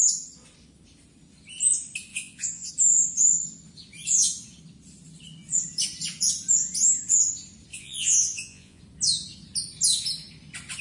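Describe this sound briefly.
Caged grosbeak starling (jalak rio-rio) calling constantly: quick runs of short, high, squeaky chirps and whistles, one after another with only brief pauses.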